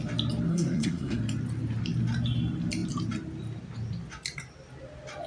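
Chewing, with the soft squish of rice and fish curry being mixed by hand on a steel plate and scattered small clicks.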